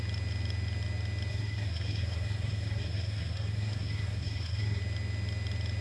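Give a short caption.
Steady, unchanging drone of a helicopter's engine and rotor, a low hum with a faint regular beat and a thin high whine on top.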